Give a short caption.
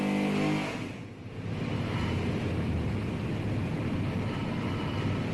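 429 cubic inch LS-based stroker V8 running under load on an engine dyno.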